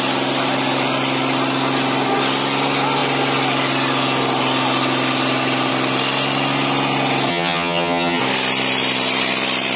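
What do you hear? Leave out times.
Farmtrac 60 tractor's diesel engine running under load as it pulls two harrows through soil.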